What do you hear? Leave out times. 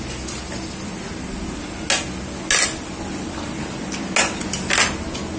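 A spoon clinking and scraping against a plate while eating, as a string of sharp, separate clicks at irregular intervals.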